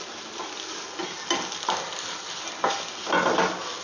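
Scrambled egg frying in oil in a nonstick pan with a steady sizzle, while a wooden spatula stirs and breaks it up, scraping the pan several times.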